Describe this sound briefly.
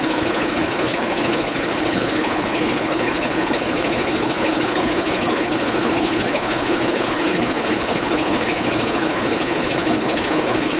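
Bell & Howell 122 LR 8mm film projector running steadily, its motor and film mechanism giving an even mechanical drone with one strong low tone.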